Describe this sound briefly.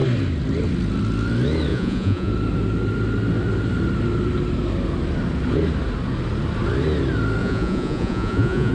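Motorcycle engine heard from the rider's own bike, rising in pitch as it accelerates and dropping back at each gear change, over and over.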